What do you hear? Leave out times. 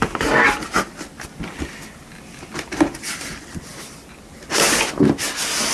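Cardboard graphics-card box being handled: scattered taps, clicks and rustles.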